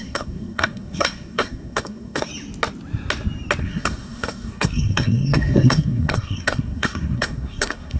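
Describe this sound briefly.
Hatchet chopping down the length of an ash bow stave.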